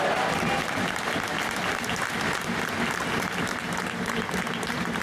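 Ice hockey arena crowd applauding a goal: dense clapping from many hands. Louder crowd noise falls away about half a second in.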